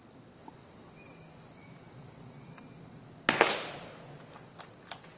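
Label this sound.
rifle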